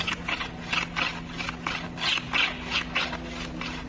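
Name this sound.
hand plane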